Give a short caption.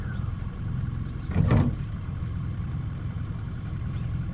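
Outboard motor on a fishing boat running steadily at low trolling speed, a constant low hum.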